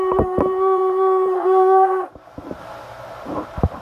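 A conch shell blown as a horn: one long, steady note that wavers slightly and then stops about two seconds in.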